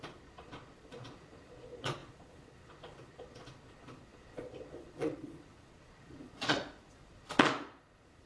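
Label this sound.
cat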